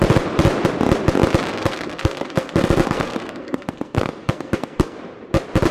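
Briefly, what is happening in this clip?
Röder Jubelbox compound firework cake of 120 shots going off.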